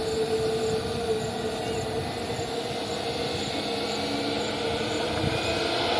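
Jet engines of an Airbus A320-family airliner running steadily on the runway, with a held whine. Near the end the whine begins to rise as the engines start to spool up.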